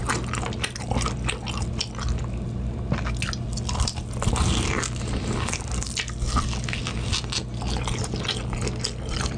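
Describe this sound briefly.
Close-miked eating sounds of a man biting into an oven-roasted turkey leg, tearing the meat off and chewing it. The sound is a dense, irregular run of wet clicks and smacks.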